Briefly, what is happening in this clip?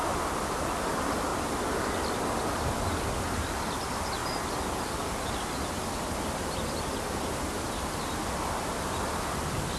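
Outdoor country ambience: small birds chirping now and then over a steady background hiss.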